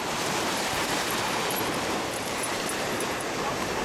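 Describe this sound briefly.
Small waves breaking and washing up a sandy beach.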